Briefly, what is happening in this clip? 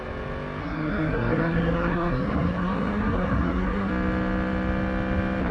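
Yamaha MT-10's crossplane inline-four engine on its stock exhaust, picked up by a recorder in the rider's backpack.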